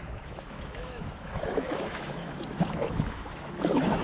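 Water sloshing and splashing around a plastic fishing kayak as a hand paddle dips and pulls through it a few times, a little louder near the end.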